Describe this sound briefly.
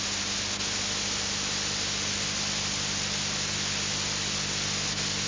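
Steady hiss with a low electrical hum, the background noise of an old videotape recording.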